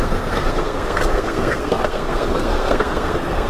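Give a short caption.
Ride noise of a Razor MX650 electric pit bike moving fast over a gravel dirt road: steady wind rumble on the microphone and tyres rolling over loose gravel, with scattered clicks of small stones.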